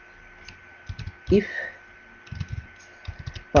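Computer keyboard typing: a short burst of key clicks about a second in, then a longer run of keystrokes from about two and a half seconds in.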